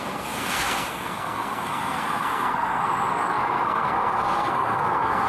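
Wind blowing, a steady rushing noise that slowly grows louder.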